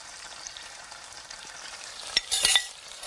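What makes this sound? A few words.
frying pan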